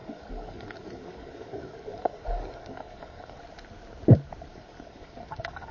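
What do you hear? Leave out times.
Underwater sound picked up by a submerged camera: a muffled, murky water-and-bubble noise with scattered small clicks. Through it come a few short muffled pitched calls that rise and fall.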